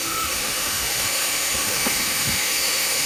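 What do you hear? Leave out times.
Compressed air hissing steadily out of a trailer air-suspension (airbag) line opened to fit an air scale sensor's T-fitting.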